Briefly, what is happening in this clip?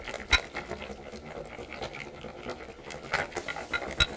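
Metal balloon whisk stirring a thick creamy cheesecake batter in a glass bowl: a soft wet swishing, with now and then a sharp clink as the wires strike the glass.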